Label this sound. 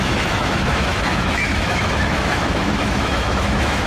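train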